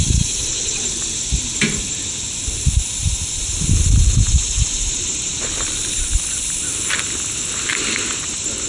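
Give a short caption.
A steady, high-pitched chorus of insects drones on without a break. A few low thumps of wind and handling hit the microphone now and then.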